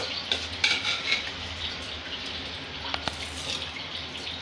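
Spiced sambar water boiling hard in an open pressure cooker, a steady bubbling hiss, with a few light clicks in the first second or so.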